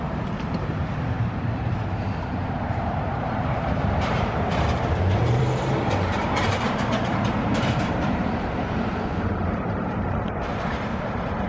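City street traffic: cars and trucks driving past close by, with one vehicle's engine swelling and fading about halfway through.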